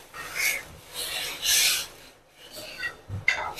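Steel ladle scraping against the metal kadhai in repeated strokes as the rava and vegetables are stirred into the water just poured in.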